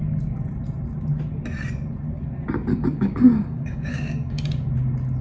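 Eating sounds: chewing and mouth noises, with a metal fork clinking and scraping on a plate, loudest just before three and a half seconds in. A steady low hum runs underneath.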